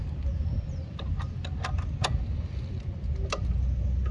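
Socket ratchet clicking in scattered single clicks and short runs as it tightens the left-hand-thread spindle nut of a pedal kit, over a low steady rumble.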